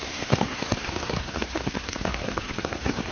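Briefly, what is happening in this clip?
Steady rain falling on leaves, grass and ground, with many separate drop hits ticking close to the microphone.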